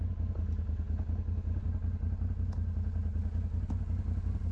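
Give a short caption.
Off-road vehicle engine running steadily under way, with clattering and knocks from the rough trail.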